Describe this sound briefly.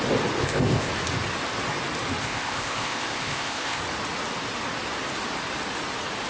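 Steady rain.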